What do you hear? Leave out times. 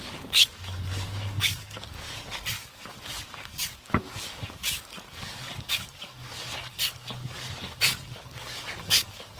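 Footsteps on a pavement with the rub and knock of a hand-held phone, as the phone is carried while walking.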